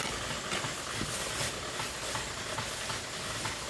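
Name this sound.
hoe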